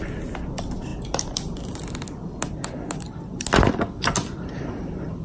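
Light clicks and taps of an iPhone XS Max and a clear screen protector being handled on a table, with two louder knocks a bit past halfway.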